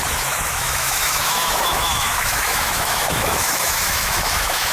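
Steady wind buffeting the microphone over the rush and splash of water along a moving boat's hull.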